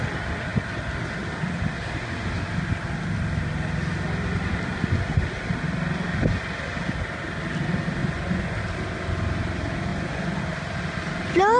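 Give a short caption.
Avro Lancaster's four Rolls-Royce Merlin engines running, a steady low drone heard at a distance as the bomber moves away down the runway. Occasional low thumps of wind on the microphone.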